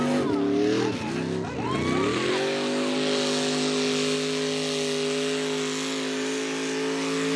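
Mud-race pickup's engine revving up and down as it plows into the mud pit, then held at a steady high rev from about two and a half seconds in, with a rushing hiss of tyres churning through mud.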